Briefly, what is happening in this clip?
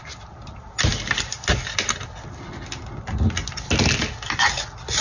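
Hand-handling noise on a work table: a few sharp taps and knocks of cardboard and frame pieces being pressed and moved.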